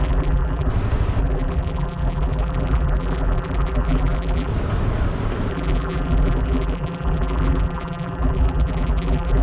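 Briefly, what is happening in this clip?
Scooter being ridden: wind rushing over the microphone with the small engine running underneath.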